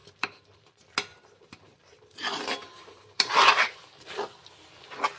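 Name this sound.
spoon and wok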